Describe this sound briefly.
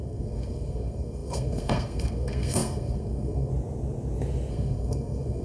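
Oracle cards being flipped through by hand.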